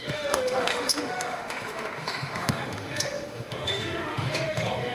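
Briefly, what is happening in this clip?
Live basketball game in a gym: a basketball being dribbled on the hardwood court, under a steady din of players' and spectators' voices calling and shouting over each other.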